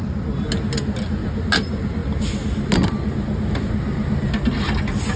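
A motor vehicle engine idling steadily, with several sharp metallic clinks of a steel ladle against a steel pot while sambar is served.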